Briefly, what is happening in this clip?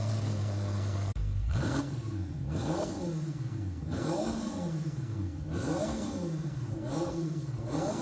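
Ferrari 488 Pista's twin-turbo V8 running through an IPE titanium catback exhaust, with the stock catalytic converters kept.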